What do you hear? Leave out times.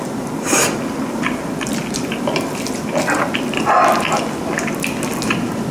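Spoon tapping and scraping on a ceramic plate during a meal, with chewing in between.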